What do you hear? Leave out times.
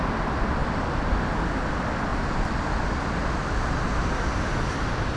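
City street ambience: steady road-traffic noise with a low rumble of passing vehicles.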